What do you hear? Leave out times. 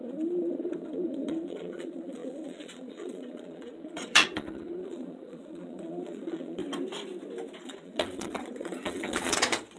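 Many homing pigeons cooing at once, a continuous chorus of overlapping low, wavering coos, with occasional sharp knocks.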